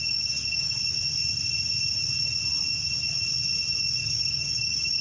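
Steady, high-pitched insect chorus holding one even drone over a steady low rumble.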